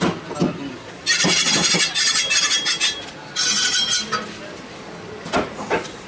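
Large butcher's knife chopping beef on a wooden chopping block: a few sharp knocks near the start and again in the last second. In between, a loud, harsh hiss-like rasp lasts about two seconds, breaks off, and comes back briefly.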